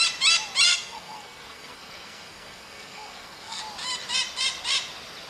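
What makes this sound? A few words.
parakeet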